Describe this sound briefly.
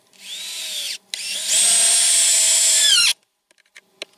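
Cordless drill driving screws down through a board into a wooden mailbox-post crosspiece.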